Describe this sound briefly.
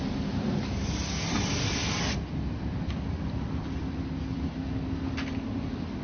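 Pressure washer spraying water.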